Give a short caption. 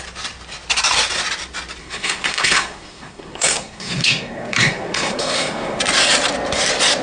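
Hands handling foam insulation-board fuselage pieces and cardstock templates: irregular rubbing, scraping and light taps as the card is pulled away from the foam.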